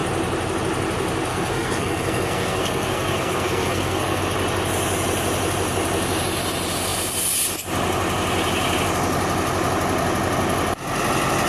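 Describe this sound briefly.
Diesel locomotive engine running steadily close by as a passenger train pulls into the station and stops.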